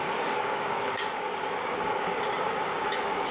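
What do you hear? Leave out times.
Metal chopsticks clicking and tapping against a ceramic plate, about eight short sharp clinks spread irregularly over a steady background hum.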